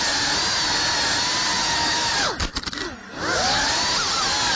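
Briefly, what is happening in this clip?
3.5-inch cinewhoop FPV drone's motors and propellers whining, the pitch rising and falling constantly with the throttle as it manoeuvres.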